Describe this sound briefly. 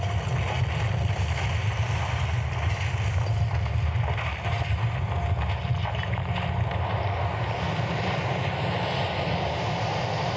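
Soundtrack of an outdoor sound and light show played over loudspeakers: a loud, steady low rumble under a noisy wash.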